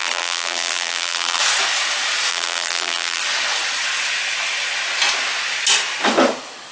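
Chicken sizzling in sauce in a frying pan while it is stirred with chopsticks. A sharp click comes a little after five and a half seconds in, and the sizzle then dies down.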